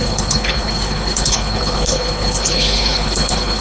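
Computer mouse and keyboard clicks: about ten short, light clicks, several in quick pairs or threes, over a steady faint electrical hum.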